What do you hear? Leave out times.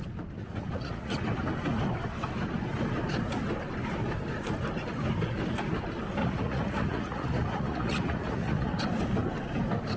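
Wind buffeting the microphone over water lapping and splashing against a pedal boat.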